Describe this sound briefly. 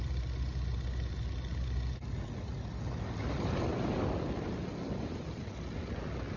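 Biplane engine running with a steady low drone.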